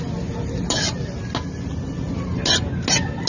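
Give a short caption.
Metal spoon scraping and clinking against an aluminium wok in irregular strokes while stirring food in the pan, with sizzling underneath.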